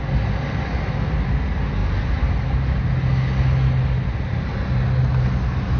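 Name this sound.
engine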